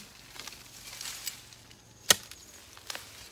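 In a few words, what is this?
chopping blade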